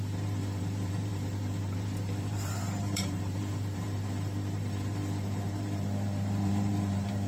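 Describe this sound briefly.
1994 Bompani BO27027 washer-dryer in its wash phase, the drum turning with water and laundry: a steady low motor hum.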